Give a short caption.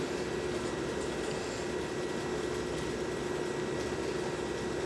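Steady hiss with a low, even hum, like a room's background or an appliance running; no distinct handling sounds stand out.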